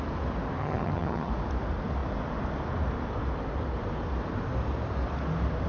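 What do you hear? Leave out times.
DAF XF tractor unit's diesel engine running as the truck drives slowly past.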